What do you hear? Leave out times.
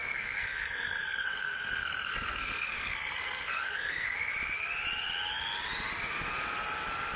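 Radio-controlled racing saloon car heard from on board, its motor and drivetrain whining over rolling tyre noise on tarmac, the whine rising and falling in pitch with speed.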